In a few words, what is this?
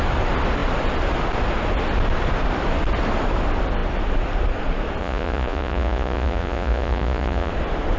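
ocean waves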